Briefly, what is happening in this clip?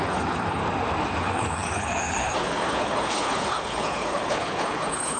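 City trams running on street track.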